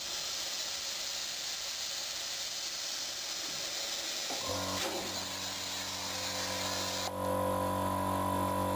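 Compressed air hissing through the air brake pipework of a Westinghouse brake cylinder under test, then, about four and a half seconds in, a steady machine hum starts, growing louder about two seconds later.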